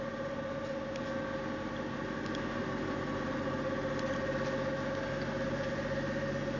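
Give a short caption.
Sawdust charcoal briquette machines running.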